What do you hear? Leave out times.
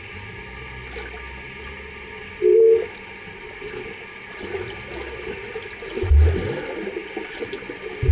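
Swimming pool heard from underwater: a steady muffled hiss and gurgle with a few heavy low thuds and splashes from swimmers at the surface.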